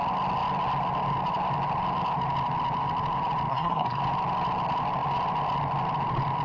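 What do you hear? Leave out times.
Car driving, heard from inside the cabin: a loud, unchanging drone with a steady hum over a low engine rumble.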